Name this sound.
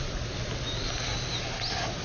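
animal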